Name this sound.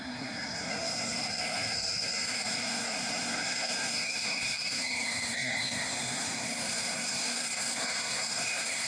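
rescue saw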